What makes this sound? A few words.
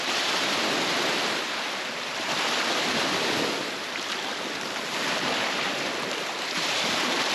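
ocean waves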